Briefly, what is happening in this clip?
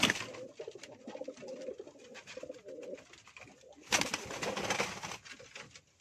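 Domestic pigeons cooing repeatedly in a small loft, broken by several loud bursts of rustling noise.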